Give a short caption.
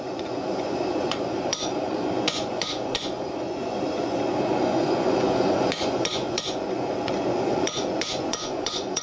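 Hand hammer striking a punch held against red-hot steel on an anvil, driving a notch into the ring of a forged bottle opener. Sharp metallic strikes come in short irregular runs of two to seven, over a steady background noise.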